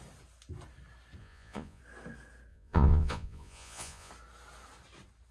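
A wooden cabin door on a motor cruiser is swung shut, closing with one loud thump about two and a half seconds in. A few light clicks and knocks come before it.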